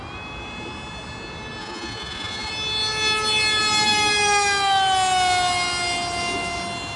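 High whine of a radio-controlled plane's brushless electric motor and propeller. It steps up in pitch right at the start, grows loudest about halfway through as the plane passes overhead, then slides steadily down in pitch as it flies away.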